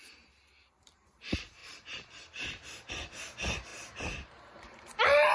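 A person blowing short, breathy puffs of air at the microphone, about two a second, as wind for the paper cut-outs. About four and a half seconds in, a loud, drawn-out vocal cry starts.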